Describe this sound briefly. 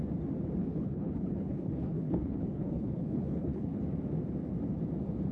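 Cabin noise inside an Airbus A319 climbing after take-off: a steady, even roar of the jet engines and rushing air.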